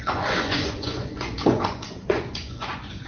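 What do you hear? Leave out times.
Close-up eating sounds of chicken feet pickled with lemongrass and kumquat being chewed and sucked: wet mouth clicks, smacks and squelches, uneven and frequent.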